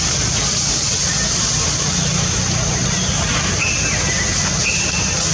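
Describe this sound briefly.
Forest ambience: a steady high-pitched insect drone over a low rumble.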